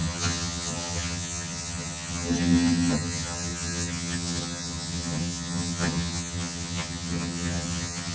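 Whole mackerel scad sizzling over a charcoal grill: a steady hiss with small crackles as the fish cook over the hot coals. A brief low hum comes about two and a half seconds in.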